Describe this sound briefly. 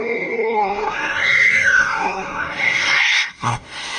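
A domestic cat yowling.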